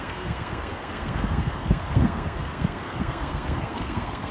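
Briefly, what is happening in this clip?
Steady rush of river water with wind buffeting the microphone in gusts, and road traffic on the bridge overhead.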